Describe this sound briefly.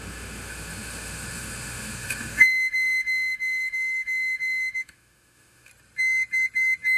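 Failing Seagate 1TB hard drive, running with its lid off, chirping and whistling.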